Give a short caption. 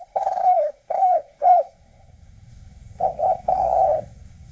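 Spotted dove (tekukur) calling.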